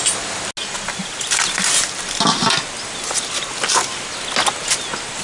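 Wood fire crackling under a lidded wok: irregular sharp pops and a few duller knocks over a faint background hiss.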